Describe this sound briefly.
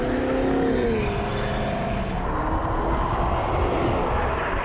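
A car accelerating hard.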